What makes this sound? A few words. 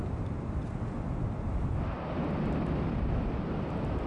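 wind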